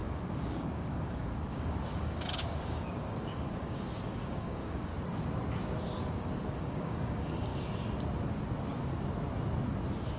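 Backyard ambience: a steady low rumble with faint, scattered high bird chirps over it and one brief sharper sound about two seconds in.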